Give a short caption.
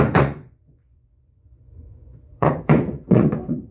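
Small metal drain hardware (bolt and wing-nut crossbar) knocking and clicking against a bathtub drain flange as it is fitted by hand.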